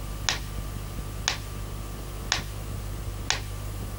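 Pyramid-shaped clockwork metronome ticking at about one tick a second, four sharp ticks in all.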